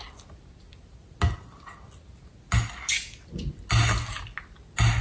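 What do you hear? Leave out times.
Hands squeezing and stretching soft, wet slime in a glass bowl: a handful of separate wet squelches.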